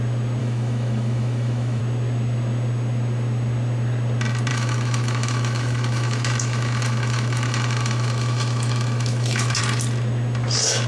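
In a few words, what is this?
neti pot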